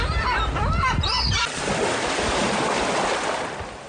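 A voice over a low rumble cuts off about a second in, and a wash of ocean waves follows, swelling and then fading away.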